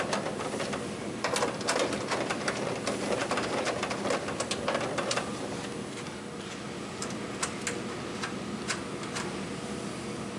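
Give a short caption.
Small metal nuts and washers being fitted and turned onto panel studs by hand.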